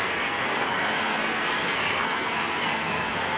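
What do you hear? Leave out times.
Jet airliner engine noise carrying across the airfield.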